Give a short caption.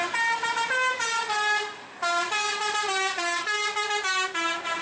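Telolet bus horn (a Basuri multi-tone air horn) on a tour coach, playing rapid stepping tunes of several tones at once.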